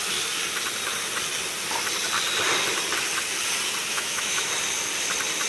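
Model train running round a track helix: a steady whirring hiss of motor and wheels on the rails, with many light, irregular clicks as the wheels roll over the track.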